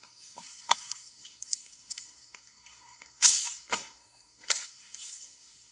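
Steady high-pitched insect drone, with scattered sharp clicks and a few brief rustling scrapes about three to four and a half seconds in.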